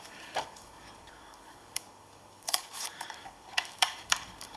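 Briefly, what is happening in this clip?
Hard plastic clicks and knocks from handling a small folding camera drone and its battery and working its fold-out arms: scattered single clicks.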